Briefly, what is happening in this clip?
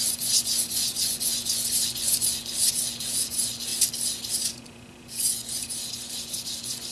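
Tojiro white-steel (Shirogami #2) petty knife blade scraping back and forth on a hard Shapton Pro water stone: quick, even rasping strokes as the edge is pushed into the stone and relaxed.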